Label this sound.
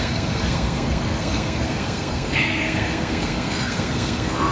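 background noise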